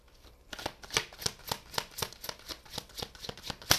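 Tarot cards being shuffled by hand: a quick run of crisp card snaps and slaps, about three or four a second, starting a little under a second in, the sharpest one near the end.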